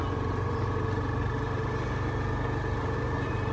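Motor vehicle engine running at a steady low speed, a continuous even hum.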